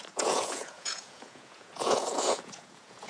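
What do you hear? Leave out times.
A person slurping noodles.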